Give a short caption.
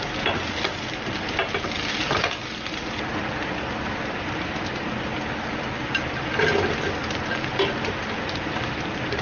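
Onion and green bell pepper sizzling in hot oil in a nonstick frying pan, stirred with a wooden spatula. The spatula scrapes and knocks against the pan now and then, over the steady sizzle.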